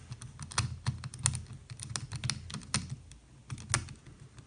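Precision screwdriver driving small screws into a DJI Mavic Pro's gimbal mount, giving irregular light clicks and ticks as the handle is turned and the bit works in the screw heads.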